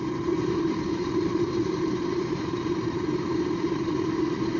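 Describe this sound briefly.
Gas forge burner running with a steady rushing rumble and a faint steady tone, heating a steel blade to normalizing temperature.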